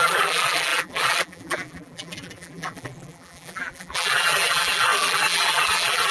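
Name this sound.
power tool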